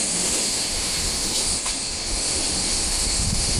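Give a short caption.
Steady, high-pitched chirring of a summer insect chorus, with a low rumble underneath.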